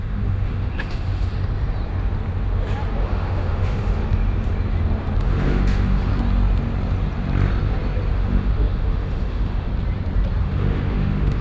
Walking the primary school playground, Traffic sound